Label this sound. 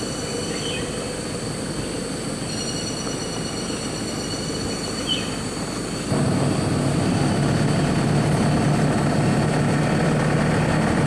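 vehicle engine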